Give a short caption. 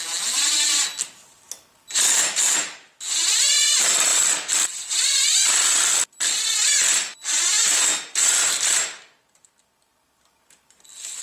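Cordless impact driver hammering the small brake-rotor bolts down onto the differential boss.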